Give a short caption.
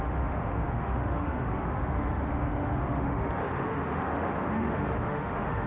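Steady outdoor ambience with a hiss.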